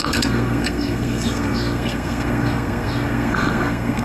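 A few light plastic clicks and faint ticks from a plastic pill cutter being handled as a pill is set into its die, the clearest clicks in the first half second, over a steady low room hum.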